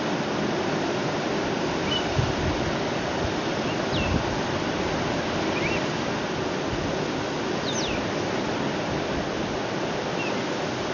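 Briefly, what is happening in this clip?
Surf breaking on a beach below, a steady rushing wash.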